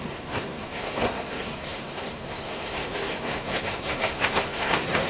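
Paper towel rubbing over the front panel of a Roberts R727 transistor radio: a run of short wiping strokes that come faster and busier in the second half.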